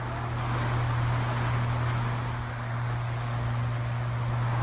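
Large drum fan running: a steady low motor hum under a rushing of air that swells and eases gently.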